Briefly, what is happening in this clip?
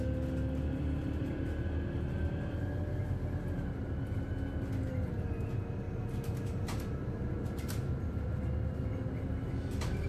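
Interior of a Scania CityWide LF CNG city bus on the move: a steady rumble from the gas engine and road, with a whine that rises and falls slowly. Sharp clicks and rattles come from inside the cabin now and then.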